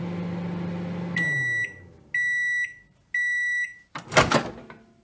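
Microwave oven running with a steady hum that drops in pitch as it shuts off about a second in, then three long beeps about a second apart signalling the cook time is done, followed by a clunk of the door being opened.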